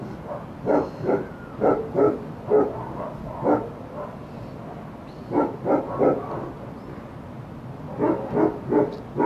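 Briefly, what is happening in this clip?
A dog barking over and over, in runs of several quick barks with short pauses between the runs.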